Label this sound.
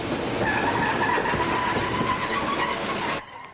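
train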